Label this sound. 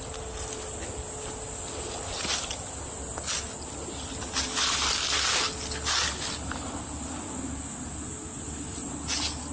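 leaf litter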